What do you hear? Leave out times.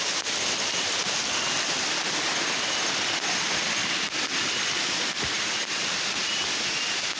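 Steady hissing chorus of tropical forest insects, with a faint pulsing chirp repeating over it, and a few light clicks scattered through.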